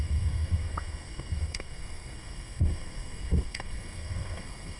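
Two sharp computer mouse clicks about two seconds apart, with a few dull low thumps over a low rumble of background noise.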